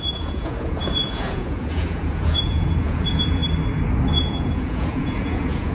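Aluminium foil sheets crinkling and rustling as they are handled over insulation boards, over a steady low machinery hum. Short high-pitched squeaks come at irregular intervals throughout.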